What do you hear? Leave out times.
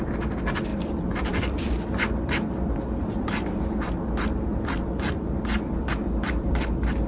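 Fine ink pen scratching across paper in many short, quick strokes, irregular in rhythm, as lines are hatched in, over a steady low hum.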